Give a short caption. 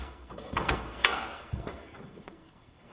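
Irregular knocks, clanks and scraping as a large truck tire is shifted and handled on a shop-built steel bead breaker.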